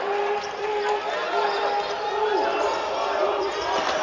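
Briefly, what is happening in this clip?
A basketball being dribbled on a hardwood gym floor, with short bounces and impacts, under the sustained voices of a crowd or cheering section chanting, echoing in a large gym.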